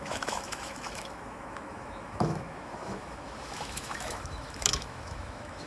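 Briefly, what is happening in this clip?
Water splashing and sloshing from a hooked crucian carp being played toward the pier on a float rod, with several short sharp splashes or knocks.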